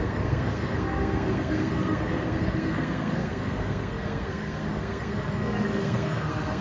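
Steady low rumbling background noise with a few faint tones and no distinct events.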